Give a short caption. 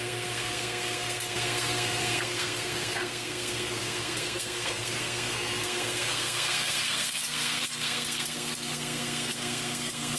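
Drum coffee roaster running, with a steady motor and fan hum. Over it is the rough, continuous rasp of freshly roasted beans being swept around the cooling tray by its stirring arm.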